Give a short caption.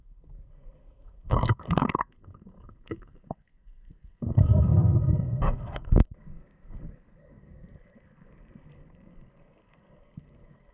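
Water splashing at the sea surface as a spearfisher ducks under.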